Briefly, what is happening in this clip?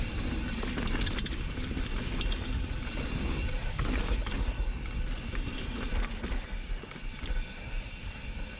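Cannondale hardtail mountain bike rolling fast along a dirt trail, heard from an onboard GoPro. Steady wind rumble on the microphone, with tyre noise over the ground and many small rattles and clicks throughout.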